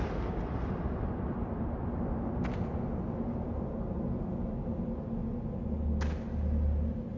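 Cinematic sound-design intro: the fading tail of a deep boom gives way to a steady low rumbling drone with a sustained low hum underneath. A few soft low pulses come near the end.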